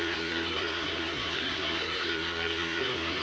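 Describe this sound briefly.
Paramotor engine and propeller running steadily in flight, a constant droning note over wind noise.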